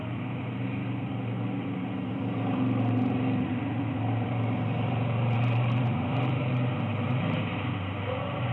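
A low, steady engine drone that swells over several seconds and then eases slightly near the end, like a heavy vehicle passing unseen.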